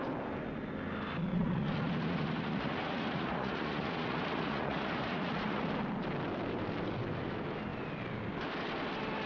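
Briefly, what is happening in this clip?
Propeller fighter aircraft's piston engine droning steadily.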